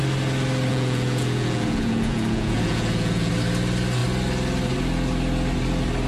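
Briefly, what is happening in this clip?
Chevrolet Opala 250's straight-six racing engine at full race pace, heard from inside the cockpit.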